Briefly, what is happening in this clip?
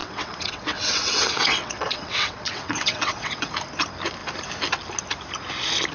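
Close-up eating sounds: chewing and slurping of spicy mala xiang guo noodles and gamjatang pork back bone, with chopsticks clicking against plates and bowls. Several longer slurps stand out among the small clicks.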